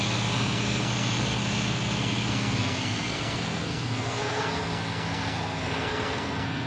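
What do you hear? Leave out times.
Mack R-model semi truck's diesel engine running steadily while backing up a lowboy trailer, heard from inside the cab.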